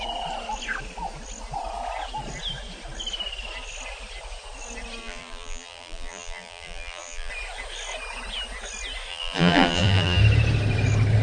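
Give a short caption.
Dusk bush ambience.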